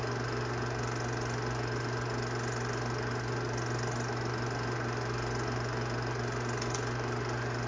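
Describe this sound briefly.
Film projector running steadily, a constant mechanical hum with a low drone.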